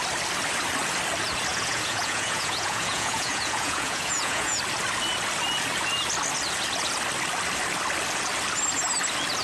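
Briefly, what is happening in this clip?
Steady rushing water of a stream or small waterfall, with many small birds' short, high chirps and quick runs of notes scattered over it.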